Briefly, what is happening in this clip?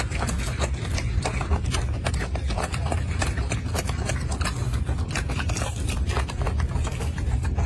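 Golden snub-nosed monkey chewing a peeled mandarin orange: a fast, irregular run of smacking clicks over a low steady rumble.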